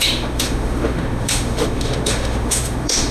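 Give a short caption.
A person biting and chewing kernels off a corn cob close to the microphone.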